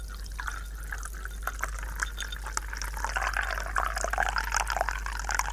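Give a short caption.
Liquid poured into a glass over ice cubes, with a fine crackle throughout.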